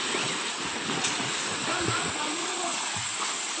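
Steady wash of water and splashing from children bathing in a small, shallow stream, with faint children's voices in the background.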